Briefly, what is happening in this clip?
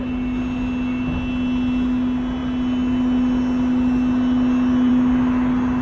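Steady hum of a London double-decker bus standing at a stop, over the even hiss of traffic and tyres on a wet road.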